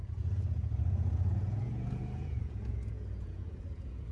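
Honda Pioneer 1000-5 side-by-side's parallel-twin engine under hard acceleration, heard from on board the machine. The engine grows louder about half a second in and eases off a little after a couple of seconds.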